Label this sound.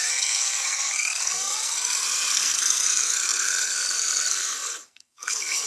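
RC car motor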